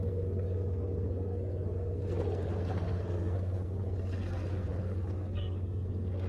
Breskens, Nederlands - Ferry leaving the harbour
On the Breskens harbour, a ferry is leaving. Princess Maxima boat is crossing the river and going to Vlissingen.